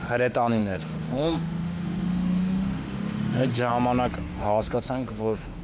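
A man speaking Armenian in short phrases with pauses, over a low steady hum that is loudest in the gap between his phrases.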